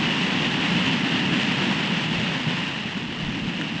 fine weather coming in from the West. Stiff breeze and a great sunset. Down on the beach a very exciting art installation was taking place as the breeze shaped and reshaped the sand into extraordinary designs. I put 2 contact microphones with the plates facing the oncoming sand and here for your delight a delectation is the soundtrack to the West Wind installation.
We're here courtesy of the Wildlife Sound Recording Society and their knowledge, enthusiasm and willingness to share skills and techniques with a sound faffer has been great.
21 May 2018, 20:38